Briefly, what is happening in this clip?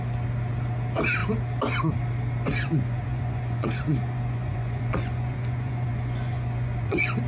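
A person coughing again and again from bong smoke, in short sudden coughs that sometimes come in quick clusters, with throat clearing.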